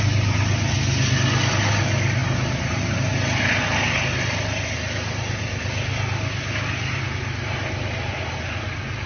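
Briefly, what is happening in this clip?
Diesel engine of a GE P32AC-DM passenger locomotive running under power as its train moves past, a steady low hum with overtones.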